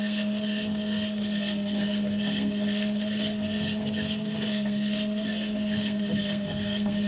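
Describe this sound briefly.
Electric treadmill running.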